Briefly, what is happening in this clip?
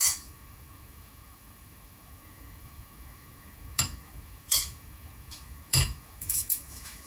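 Chopsticks clicking against a stone bibimbap pot (dolsot) as vegetables are laid in it: scattered sharp taps, a few at a time.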